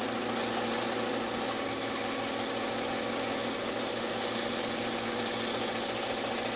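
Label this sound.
scroll saw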